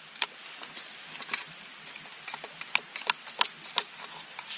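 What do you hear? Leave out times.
A spatula scraping and clicking against a metal camping pot as diced potatoes are stirred: many short, irregular scrapes and taps over a steady sizzling hiss from the pot on the stove.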